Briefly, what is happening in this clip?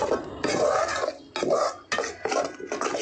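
Metal ladle stirring and scraping thick masala sauce in a metal kadai, clattering irregularly against the pan.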